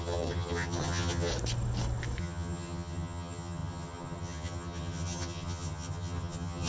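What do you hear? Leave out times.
A few light clicks and taps of a 17 mm combination wrench being handled against engine parts, over a faint steady low rumble.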